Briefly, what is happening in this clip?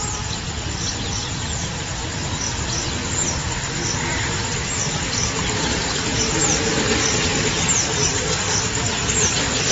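Insects droning steadily at a high pitch.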